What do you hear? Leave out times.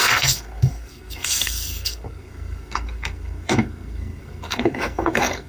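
Sheets of paper being handled and slid across a wooden desk: bursts of rustling with a few sharp taps and clicks.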